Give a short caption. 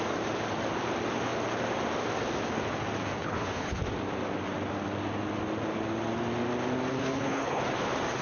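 Motorcycle riding along, with heavy wind rush over the microphone and the engine note rising repeatedly and dropping back at each gear change.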